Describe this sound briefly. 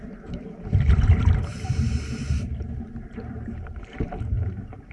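Scuba regulator breathing underwater.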